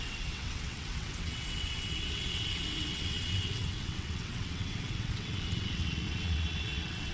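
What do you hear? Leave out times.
Steady rainfall with wind, a constant hiss and patter over a low, uneven rumble of wind on the microphone.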